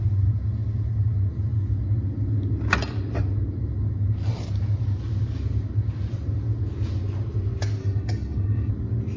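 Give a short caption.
Steady low hum of a workshop, with a few light knocks and scrapes as a long leather strap is handled and slid on a bench top.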